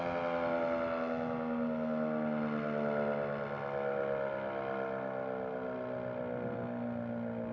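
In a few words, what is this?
warning siren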